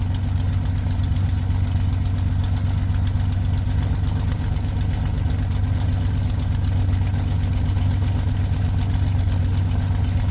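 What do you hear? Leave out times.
Daimler-Benz DB605 inverted V12 of a Messerschmitt Bf109G-2, heard from inside the cockpit, running steadily at low power on the ground.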